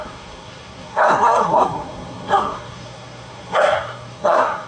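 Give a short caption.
Siberian husky puppy barking.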